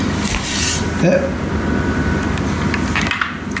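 A magnetic nori clip is handled and set against the aquarium glass, making a few light clicks and taps. A short voice sound comes just after a second in, and a steady background noise runs underneath.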